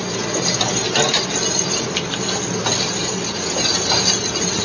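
Metal ladle stirring hibiscus petals and water in a stainless steel pot on the stove, knocking lightly against the pot twice about a second in and a few fainter times later, over a steady hiss.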